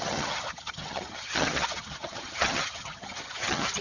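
Shallow muddy water splashing and sloshing in irregular surges as children wade and scoop through it with their hands and a basin.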